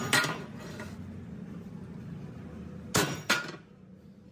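Hammer blows on a steel plate lying on the ground, being worked for a tractor front blade. Two pairs of sharp metallic strikes, one at the start and one about three seconds in, each blow with a short clanging ring.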